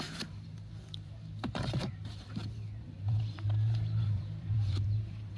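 Mud-covered plastic toys being handled: a few light clicks and knocks, the loudest about two seconds in, over a low steady hum that grows louder in the middle.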